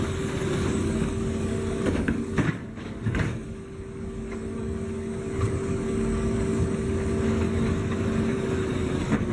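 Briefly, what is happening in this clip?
Sawmill log-handling conveyor line running.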